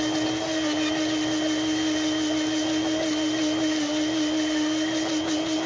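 Small personal blender running steadily at a constant pitch, its motor whirring as it purées a thin liquid stir-fry sauce.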